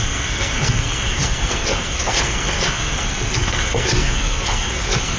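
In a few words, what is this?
filler spreader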